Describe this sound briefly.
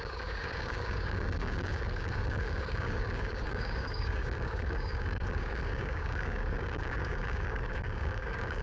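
Airflow rushing over a light aircraft gliding in with its engine out.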